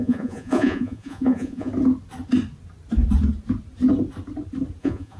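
Mushroom pieces being pushed with a utensil from a bowl into a Thermomix jug: irregular soft taps and clicks of the utensil against the bowl and pieces dropping in, with a dull low thump about three seconds in.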